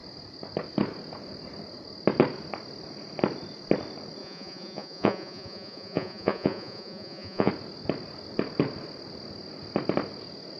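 About twenty sharp pops from distant fireworks, coming at irregular intervals, over the steady high-pitched chirring of night insects.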